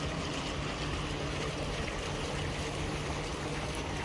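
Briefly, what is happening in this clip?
Small fountain jets splashing into a stone-walled pool, a steady rushing of water, over a steady low mechanical hum.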